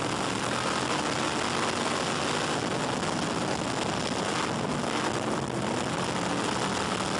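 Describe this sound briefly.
Dirt-track Crate Sportsman race car's crate V8 engine heard from inside the cockpit, fading in and running at a low, steady pace.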